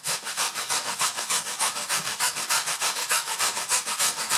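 Peeled malanga root being grated by hand on a stainless steel box grater: fast, even scraping strokes, several a second, starting abruptly and keeping a steady rhythm.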